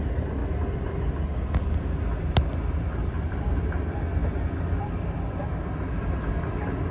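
Steady outdoor ambience of a low rumble under a faint hiss, with two sharp clicks about one and a half and two and a half seconds in.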